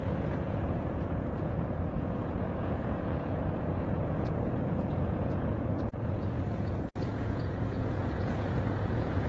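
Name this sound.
ship engine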